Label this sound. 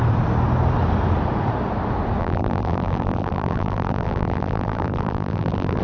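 traffic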